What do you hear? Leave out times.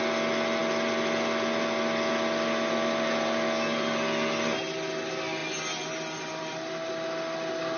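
Bandsaw slicing discs off a thick log round: a steady motor hum with the hiss of the blade cutting through the wood.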